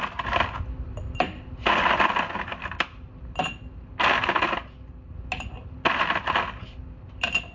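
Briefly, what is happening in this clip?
A cordless stick vacuum cleaner runs with a steady rush and a wavering high motor whine.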